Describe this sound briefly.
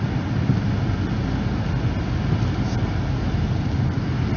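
Car engine idling, a steady low rumble heard from inside the cabin.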